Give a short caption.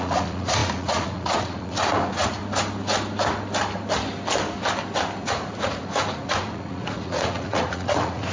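Chef's knife chopping cabbage finely on a plastic cutting board.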